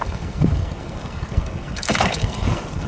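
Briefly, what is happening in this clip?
Wind buffeting the microphone on an open fishing boat at sea, a steady low rumble.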